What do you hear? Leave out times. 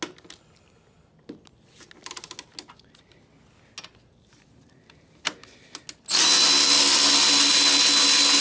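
A few light clicks and taps of tools on the motorcycle's rear suspension.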